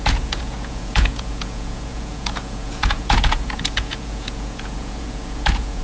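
Typing on a computer keyboard: scattered keystrokes in short irregular runs with pauses between them. The loudest clicks come about a second in and a cluster comes around three seconds in, over a faint low hum.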